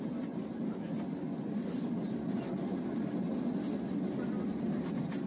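Passenger train running, heard from inside the carriage: a steady rumble of the wheels on the rails, with a few faint clicks.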